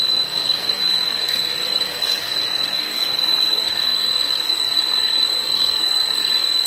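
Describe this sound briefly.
Pet chew snack production line machinery running: a steady, loud mechanical din with a constant high-pitched whine over it.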